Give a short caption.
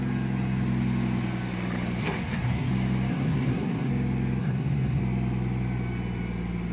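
Truck's diesel engine running steadily to drive the hydraulic hoist as an end-dump semi-trailer tips and its load of soil slides off.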